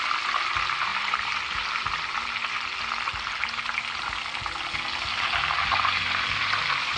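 Breaded, ham-and-cheese-stuffed steaks shallow-frying in hot oil in a skillet: a steady, dense sizzle with fine crackling, while a slotted spatula turns them in the pan.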